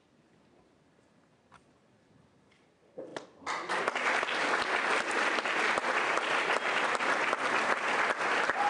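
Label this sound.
audience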